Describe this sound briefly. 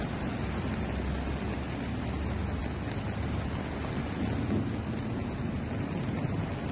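Steady rushing noise of heavy rain and flowing floodwater on a street, with traffic moving through the water.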